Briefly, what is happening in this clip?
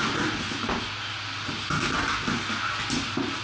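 Sealed cardboard box being opened: its packing tape cut and the cardboard flaps pulled open.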